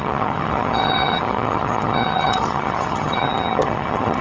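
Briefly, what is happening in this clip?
Porsche Taycan power trunk lid closing after its close button is pressed.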